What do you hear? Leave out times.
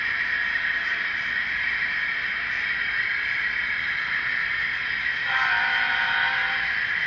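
Model trains running on a home layout's track.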